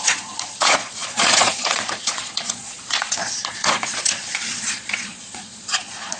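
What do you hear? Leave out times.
Cardboard packaging and a paper instruction sheet being handled while an earphone box is unpacked: irregular rustling, scraping and light tapping of card and paper.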